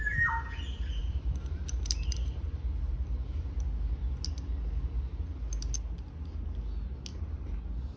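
Small birds chirping a few short gliding calls about half a second in and again near the end, with light metallic clicks from a steel clevis and cotter pin being handled, over a steady low rumble.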